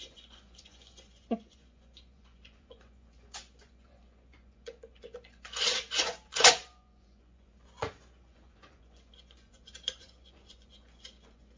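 Hand tools clicking and clinking against the metal of a cut-off saw as a bolt is worked by hand. The loudest part is a quick run of metal clanks about six seconds in, the last one ringing briefly, with another knock about two seconds later.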